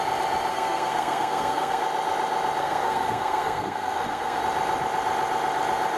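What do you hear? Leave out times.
Radio-controlled model fire truck running steadily while its water cannon sprays: a constant mechanical hum with a strong, steady whine.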